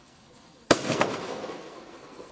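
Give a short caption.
A 500-gram, 59-shot consumer firework cake firing.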